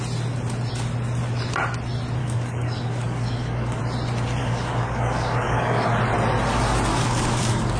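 Metal ice cream scoop scraping and digging into a steel tub of chocolate ice cream, with one sharp click about one and a half seconds in. A steady low hum runs underneath.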